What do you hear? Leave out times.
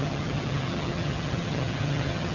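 Steady rushing of spring water pouring over a low concrete weir and churning in white water below.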